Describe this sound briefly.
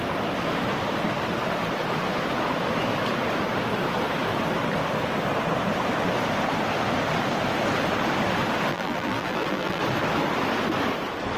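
Mountain creek rushing over stones and small rapids, a steady wash of water.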